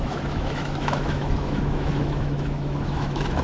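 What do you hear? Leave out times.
Wind buffeting the microphone over water.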